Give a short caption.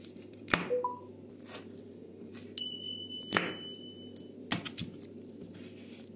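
A kitchen knife cutting and splitting raw fish on a wooden cutting board while gloved hands handle the fish. There are irregular clicks and knocks of the blade and fish against the board over a steady low hum.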